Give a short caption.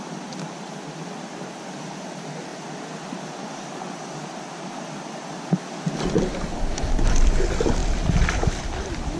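Steady rush of a mountain creek.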